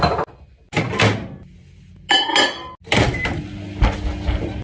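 A series of sharp door-like knocks and thuds, roughly one a second, with a short high squeak in the middle; the sound cuts off abruptly just before the end.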